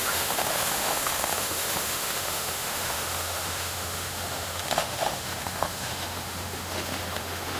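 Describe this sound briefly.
Pickup truck engine running steadily at idle.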